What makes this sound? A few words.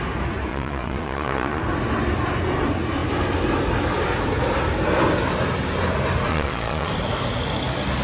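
jet airliner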